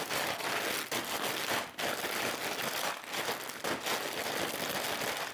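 Plastic zip-top bag crinkling and crackling as it is shaken, with the cut vegetables and shrimp in marinade tumbling inside. It stops briefly near the end.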